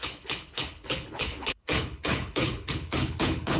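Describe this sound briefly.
Hammer tapping the wooden keys (wedges) into the corners of a canvas stretcher frame: a few sharp knocks, a few short whistled notes.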